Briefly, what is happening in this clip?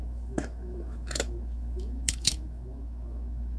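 Small sharp clicks and taps of a die-cast toy truck being handled.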